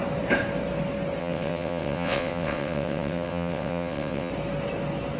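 Steady machine hum with a constant mid-pitched whine under it, and a few faint clicks about half a second in and again near the middle.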